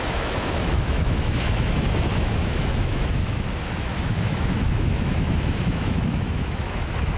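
Sea surf breaking and washing up on the beach, with strong wind buffeting the microphone.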